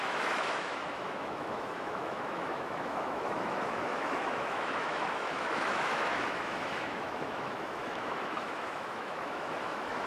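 Sea surf washing in: a steady rushing noise that swells about half a second in and again around five and a half seconds in.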